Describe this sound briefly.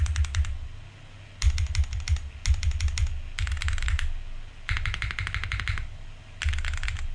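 Typing on a Sangeo60 custom 60% mechanical keyboard.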